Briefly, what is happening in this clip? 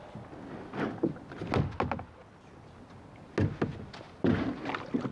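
A kayak being moved at the creek's edge.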